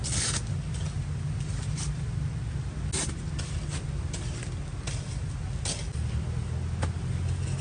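A steady low engine-like hum, getting a little louder near the end, with scattered sharp clicks and knocks over it.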